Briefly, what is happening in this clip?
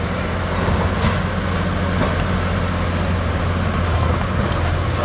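Case crawler bulldozer's diesel engine running steadily under load while the dozer pushes a large rock and stump through the dirt.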